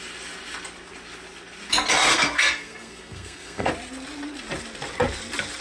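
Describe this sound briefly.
Knocks and clatter of a blender jug and bowl being handled and filled.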